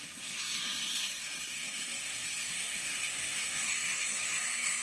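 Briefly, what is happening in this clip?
Model diesel locomotive's DCC sound decoder playing engine sounds through its small speaker as the train runs past.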